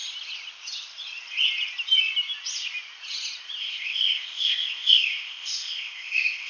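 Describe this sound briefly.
Small birds chirping, many quick high calls overlapping without a break.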